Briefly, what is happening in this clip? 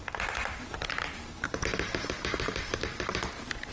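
Typing on a Keychron V1 mechanical keyboard with hand-lubed KTT Kang White V3 linear switches, a polycarbonate plate, and foam and tape mods. A dense run of keystrokes is broken by a few short pauses.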